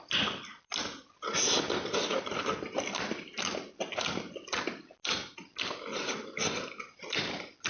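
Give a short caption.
A person chewing mouthfuls of steamed rice with sausage, eaten by hand: a quiet, continuous run of wet smacks and clicks of the lips and tongue, with short pauses between bites.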